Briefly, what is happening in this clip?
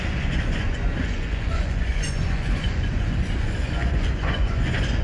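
CSX freight train's cars rolling steadily past: a continuous low rumble with the clicking of wheels over rail joints.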